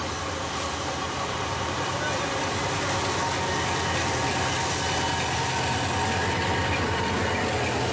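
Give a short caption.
Meter-gauge diesel-electric locomotive running with a steady low hum as it hauls a passenger train, growing steadily louder as it approaches and draws past, with the carriages rolling by on the rails.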